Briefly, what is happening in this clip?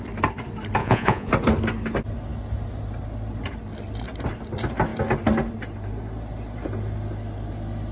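Steady low rumble of a car's engine and road noise heard inside the cabin while driving.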